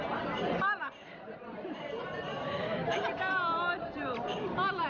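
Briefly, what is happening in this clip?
Women's voices laughing and chattering close by, over the murmur of a busy dining room.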